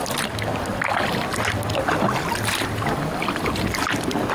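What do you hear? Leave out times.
A canoe being paddled steadily at sea.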